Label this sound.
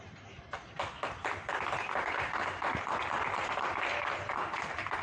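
applause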